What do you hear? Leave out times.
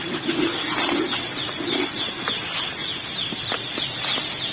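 Granular MKP (monopotassium phosphate) fertilizer poured from a plastic bag into a bucket.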